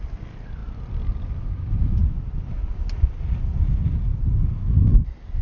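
Wind buffeting the microphone of a handlebar-mounted camera on a moving bicycle: a low, unsteady rumble.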